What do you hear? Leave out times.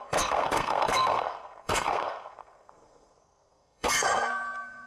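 9mm pistol shots fired in quick strings at steel targets, each hit ringing the steel plates with a clang that lingers between shots.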